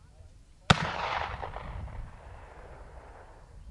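A black-powder muzzleloading rifle fired once about a second in, a single sharp report that trails off over about two seconds.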